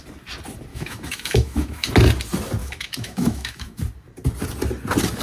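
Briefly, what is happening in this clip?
Packaging being opened and handled by hand: irregular rustling, scraping and light knocks of plastic and cardboard.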